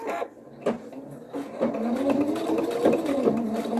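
A few sharp clicks, then from about two seconds in an electric sewing machine runs steadily, stitching a seam through quilted fabric.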